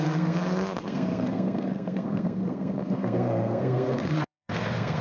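Rally car engine revving hard under acceleration, its pitch climbing over the first second, then running on at high revs. The sound cuts out completely for a moment about four and a half seconds in.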